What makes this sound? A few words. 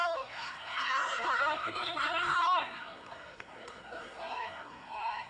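shouting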